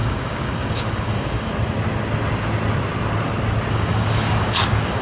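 Steady low hum of an idling car engine, with a short sharp sound near the end.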